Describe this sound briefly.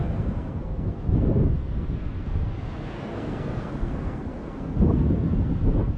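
Wind buffeting the microphone in gusts, over the steady wash of ocean surf breaking on the shore.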